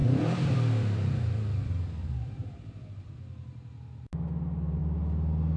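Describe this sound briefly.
2018 Subaru STI's turbocharged 2.5-litre flat-four.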